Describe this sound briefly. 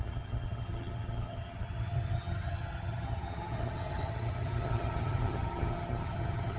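Diesel locomotive horn sounding: brief toots.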